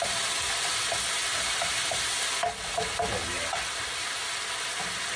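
Minced garlic, ginger and oyster sauce sizzling in oil in a hot frying pan while a wooden spatula stirs them. Light scattered taps of the spatula on the pan are heard, with a cluster of louder knocks a little before the middle, after which the sizzle eases slightly.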